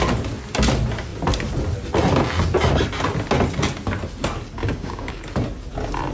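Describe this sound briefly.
Footsteps climbing a wooden staircase with metal-edged treads: a run of irregular thumps and knocks.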